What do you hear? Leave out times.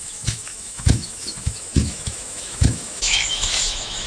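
Kangaroo hopping.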